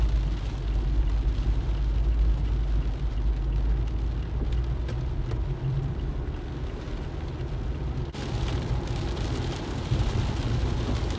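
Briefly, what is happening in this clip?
Rain on a moving car heard from inside the cabin: an even hiss of rain and wet-road tyre noise over a steady low road rumble.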